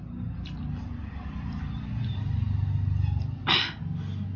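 A low background rumble that swells to its loudest about three seconds in, under soft sounds of a hand mixing rice on a plate, with one short sharp noise near the end.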